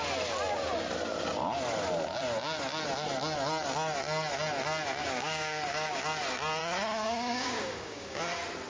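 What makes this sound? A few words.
RC car engine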